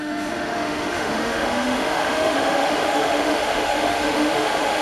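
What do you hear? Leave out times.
A few handling clicks.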